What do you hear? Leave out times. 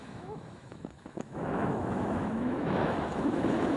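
Wind buffeting the microphone, a couple of sharp clicks.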